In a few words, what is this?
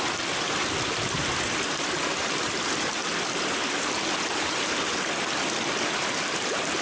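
running water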